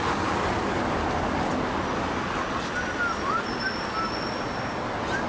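Steady city road-traffic noise, with a few short faint chirps in the middle.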